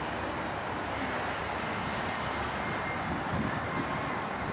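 2005 Chevy Avalanche with a 5.3-litre V8 driving slowly across a parking lot, giving a steady mix of engine and road noise.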